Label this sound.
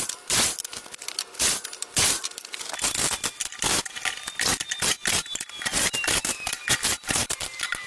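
wood blocks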